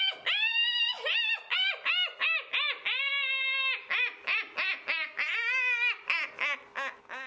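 High-pitched cackling laugh of a witch. A rapid string of short, rising-and-falling notes, some drawn out, that cuts off suddenly near the end.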